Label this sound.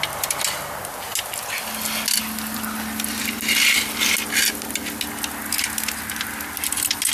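grilling food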